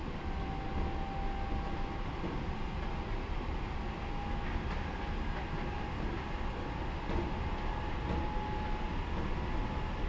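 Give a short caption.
Seibu 9000 series electric train running, heard inside the car: the Hitachi IGBT VVVF inverter and traction motors whine, climbing steadily in pitch as the train gathers speed, over wheel-on-rail rumble.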